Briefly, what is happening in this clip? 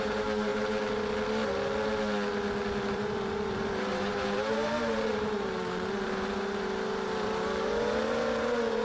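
Mini X260 quadcopter's brushless motors and Gemfan 5030 props whining steadily in flight, close up from the camera on the frame.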